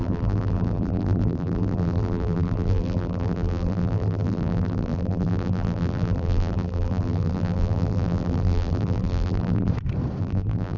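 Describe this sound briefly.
Sea-Doo GTR jet ski running at full throttle at about 87 km/h. The engine and jet pump drone under heavy wind noise on the microphone.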